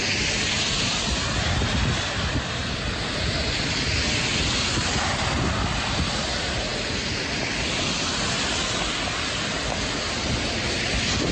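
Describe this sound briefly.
Cars passing one after another on a flooded, rain-soaked road, their tyres hissing through standing water, each hiss swelling and fading as a car goes by, with wind buffeting the microphone.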